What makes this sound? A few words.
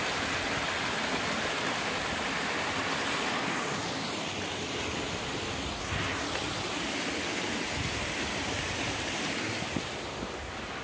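waterfall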